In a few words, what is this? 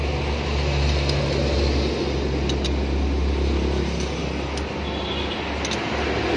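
wrench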